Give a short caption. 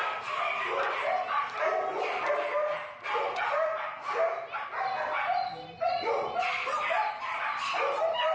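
Several shelter dogs barking in their kennels, the barks overlapping with hardly a break.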